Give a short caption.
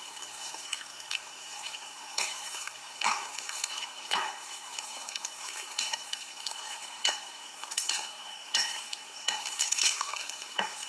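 Metal spoon stirring a flour batter in a glass mixing bowl.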